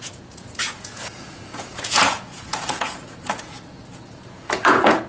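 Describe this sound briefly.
Socket ratchet clicking in quick runs as the fasteners holding the engine cover are loosened.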